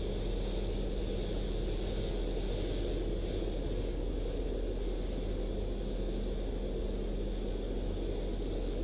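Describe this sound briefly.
DeVilbiss gravity-feed spray gun hissing as it sprays primer.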